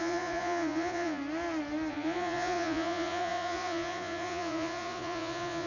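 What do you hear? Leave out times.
Small pulling tractor's engine held at high revs under load as it drags the weight sled.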